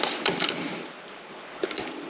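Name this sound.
handling noise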